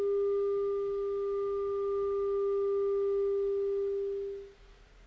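Clarinet holding one long, soft, pure-toned note, which comes in just after the start and stops about four and a half seconds in.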